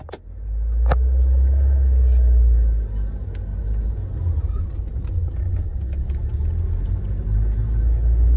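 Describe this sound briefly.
Toyota Carina being driven, heard from inside the cabin: a deep, steady engine and road drone whose engine pitch drifts up and down, with the ignition keychain jangling.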